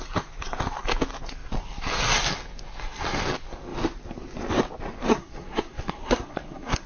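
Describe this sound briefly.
Close-up biting and chewing of porous foam ice: a soft, crackly crunching that goes on throughout, with several louder bites along the way.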